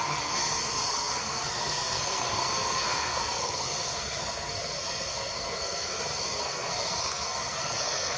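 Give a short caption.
Mirage 2000-5 fighter's single M53-P2 turbofan running on the ground.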